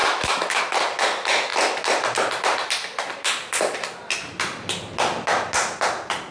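Applause of hand claps in a steady run of about five claps a second, slowly getting quieter.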